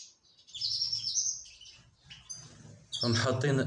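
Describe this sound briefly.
Canaries chirping in quick, high twittering runs.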